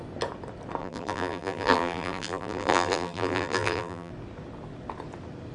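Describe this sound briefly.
Ice cubes and a metal straw clinking and rattling in a glass of iced coffee.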